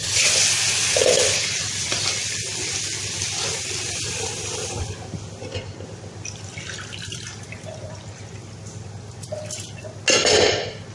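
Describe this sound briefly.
Kitchen tap water running into an aluminium pot of rice in a stainless steel sink in three spells, as the rice is washed and the cloudy water tipped out. Between the spells come a few loud knocks as the pot is handled against the sink.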